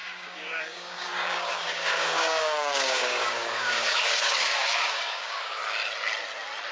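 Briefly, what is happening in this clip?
Aerobatic propeller plane's piston engine making a pass.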